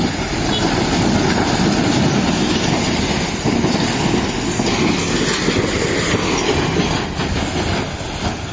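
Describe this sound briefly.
Tractor diesel engine running hard under a heavy load, loud and steady, with a dense rattle of small clicks over it.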